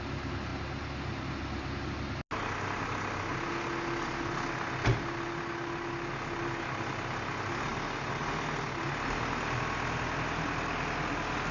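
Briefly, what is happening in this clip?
Case 580L Series 2 loader-backhoe's diesel engine running as the machine drives and manoeuvres, its note shifting up and down with engine speed.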